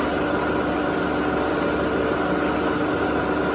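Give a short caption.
Tree Journeyman 310 CNC vertical toolroom mill running, a steady hum and whine of several held tones from its motors.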